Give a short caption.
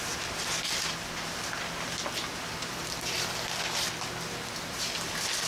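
Thin Bible pages being turned: a series of short, crisp paper rustles over a steady background hiss and low hum.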